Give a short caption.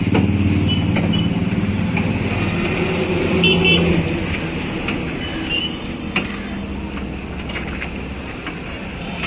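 Engine and road noise from inside the cabin of a moving Maruti Eeco van.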